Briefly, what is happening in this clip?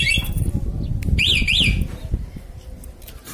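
Aftermarket anti-theft alarm on a Honda RS125 Fi motorcycle, set off from its key-fob remote. It gives one short chirp.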